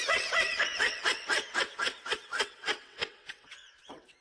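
A person laughing: a quick run of high-pitched 'ha's, about five a second, loud at first and trailing off toward the end.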